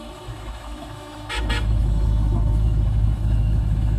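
Diesel engines of a JCB 3DX backhoe loader and a Sonalika tractor running. About one and a half seconds in, a louder, close, steady diesel rumble takes over, with a brief horn toot just after.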